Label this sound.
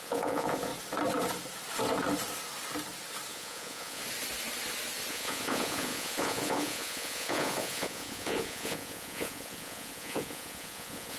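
wood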